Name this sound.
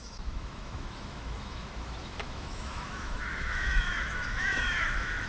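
bird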